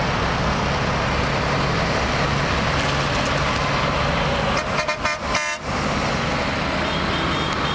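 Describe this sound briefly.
Engines of a slow parade of tractors, cars and a fire engine running close by, a steady drone with horns tooting.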